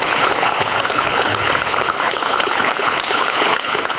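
An audience applauding: many people clapping at once, a dense, steady patter of hand claps.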